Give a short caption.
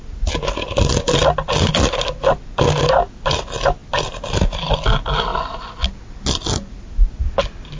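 Metal ear pick scraping, poking and tapping inside a microphone's cage close against the capsule: dense, irregular close-up scratches, crackles and clicks.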